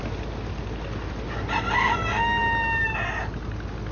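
A rooster crowing once, about halfway through: a few short rising notes, then one long held note that breaks off.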